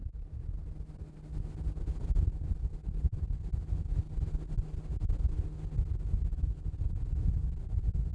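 Heavy wind buffeting the microphone as a fishing boat runs at speed, with the steady hum of its motor underneath.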